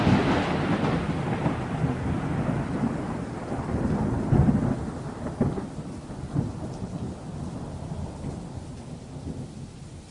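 Thunderstorm: a sudden thunderclap crashes in, then rolls on as rumbling thunder over steady rain, swelling again a few times and slowly fading.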